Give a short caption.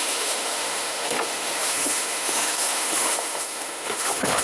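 Steady hiss of rain and wind with a few faint clicks.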